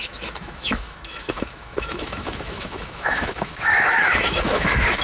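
House crows cawing harshly a few times in the second half, the loudest call about three and a half seconds in, after a stretch of scattered light taps and clicks as the flock feeds.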